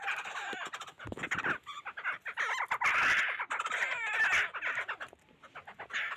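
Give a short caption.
Caged laughingthrush singing loudly and almost without pause.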